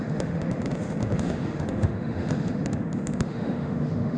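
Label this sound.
birds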